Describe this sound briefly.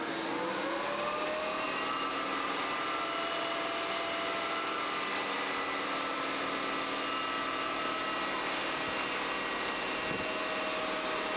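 TGV PSE power car's on-board compressor starting up.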